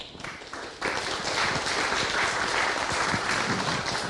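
Audience applauding: a few scattered claps that build into full applause about a second in.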